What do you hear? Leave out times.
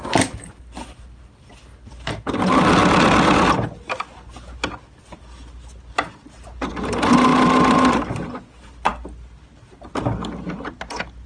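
BERNINA 770 sewing machine stitching binding through thick, heavily seamed layers in three short runs, stopping between them. A few sharp clicks fall in the pauses as the work is turned.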